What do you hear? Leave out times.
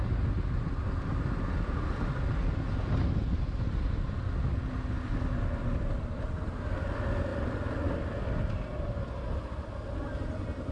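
Kawasaki KLR 650's single-cylinder engine running steadily on a ride, with heavy wind buffeting on the microphone.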